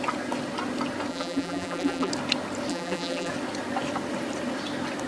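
Puppies eating together: faint, irregular little clicks and smacks of chewing and lapping, over a steady low hum.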